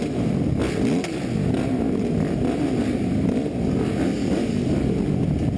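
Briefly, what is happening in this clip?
A pack of motocross bikes.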